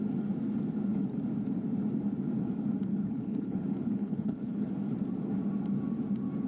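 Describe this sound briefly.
Inside the cabin of a Boeing 737-800 on its landing rollout: a loud, steady rush of its CFM56 engines, airflow and wheel rumble as it decelerates on the runway.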